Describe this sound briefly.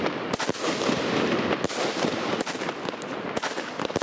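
A 19-shot consumer firework battery (cake) firing its shots one after another.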